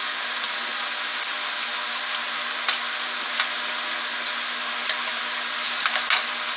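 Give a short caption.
Egg-battered stuffed tortillas frying in hot oil in a pan.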